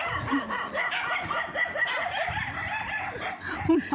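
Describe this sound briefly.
Chickens clucking, with a rooster crowing.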